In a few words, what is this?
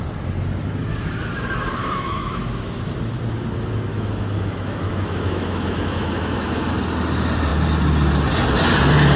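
car engine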